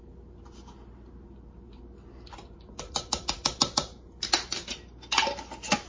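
Measuring spoon clinking and tapping against a container while baking powder is measured out: a run of quick, light clicks and taps starting about two and a half seconds in, in a few short clusters.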